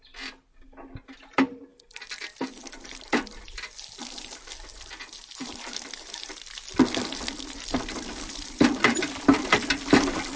| - Description - |
Using an old manual water pump